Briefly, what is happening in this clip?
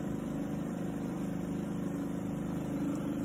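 Small outboard motor on a canoe running steadily under way.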